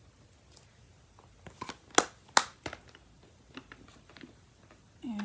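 Handling of a stamp set case and rubber stamp sheet: light rustling and a few small clicks, with two sharper clicks a little over one and a half seconds in as a rubber stamp is pulled free and the case is handled.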